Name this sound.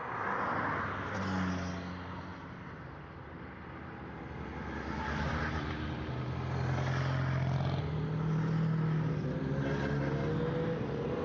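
motorcycle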